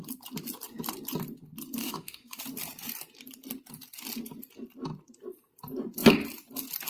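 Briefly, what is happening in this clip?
Crinkling and tearing as fingers pick at sticky tape wound tightly round a speaker cable, with plastic wrapping being handled.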